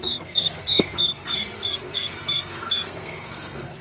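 Ducklings peeping: a quick run of short, high peeps, about three or four a second, that stops about three seconds in, with softer, lower peeps among them. A single light knock comes about a second in.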